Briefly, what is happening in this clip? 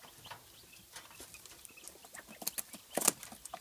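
California quail cock and chicks shifting about in straw bedding: scattered light clicks and rustles.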